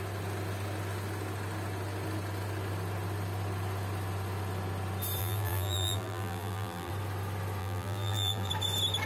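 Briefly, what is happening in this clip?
Komatsu D31P crawler bulldozer's diesel engine running steadily as it pushes soil.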